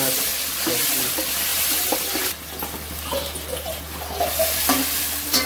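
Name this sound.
frying pan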